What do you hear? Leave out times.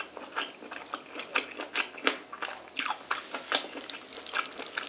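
Close-miked wet chewing, smacking and slurping of saucy black bean (jjajang) instant noodles and bites of sausage, a dense run of small sharp mouth sounds.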